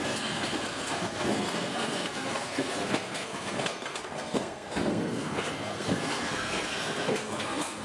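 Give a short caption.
Supermarket shelving and stock rattling and clattering without a break as the building shakes in an earthquake, with many small knocks of goods shifting and falling, over a low rumble.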